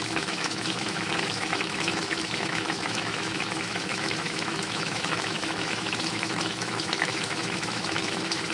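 Pan of paksiw na bangus (milkfish pieces in a sour broth with tomato, chili and peppercorns) simmering, a steady dense crackle and sizzle of small bubbles.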